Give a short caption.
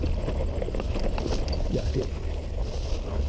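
Mountain bike rolling downhill on a dirt trail, with a steady rumble of wind buffeting the camera microphone and scattered clicks and rattles from the bike over the rough ground.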